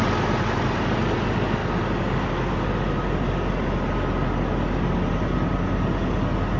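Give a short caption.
Diesel engine of a parked semi truck idling, a steady low drone, described as so loud up front.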